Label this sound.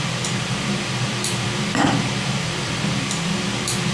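computer mouse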